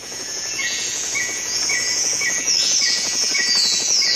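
Forest ambience of birds calling. A short chirp repeats about twice a second, and high whistles slide downward, fading in over the first second.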